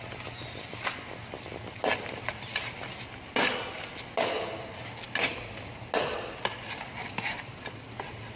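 A spatula knocking and scraping against a metal wok while stirring chicken pieces in liquid: a string of sharp clinks, each ringing briefly, loudest around the middle.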